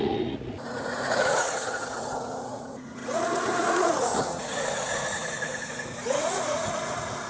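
Electric motor of a Traxxas UDR RC truck whining, rising and falling in pitch in three short bursts of throttle, over a hiss of wind and tyres on dirt. The battery is nearly flat and the low-voltage protection is cutting in, as the driver thinks.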